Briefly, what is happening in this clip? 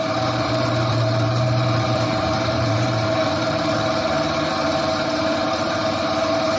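A machine running steadily.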